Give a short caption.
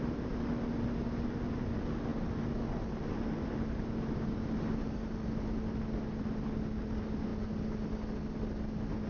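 Suzuki GSR600 naked bike's inline-four engine running at road speed, heard from the rider's position with wind rushing over the microphone.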